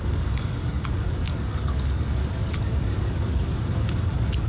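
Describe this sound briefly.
Crispy fried tarantulas being chewed and picked apart by hand.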